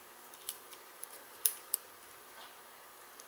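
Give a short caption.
Lock pick working the pin tumblers of a brass Guard padlock during single-pin picking: faint, irregular small metallic clicks, about a dozen.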